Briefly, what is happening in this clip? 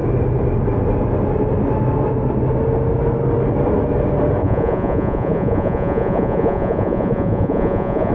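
Tokyu 9000 series electric train's early Hitachi GTO-VVVF inverter and traction motors whining, several tones climbing slowly in pitch as the train accelerates. Under them runs the steady rumble of wheels on rail, heard from inside the car.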